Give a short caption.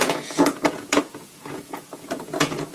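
Plastic hook tool clicking and tapping against the pegs of a plastic rubber-band loom as loom bands are hooked over the pegs, giving irregular sharp clicks.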